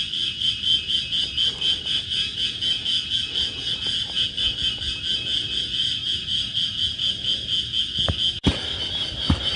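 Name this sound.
insects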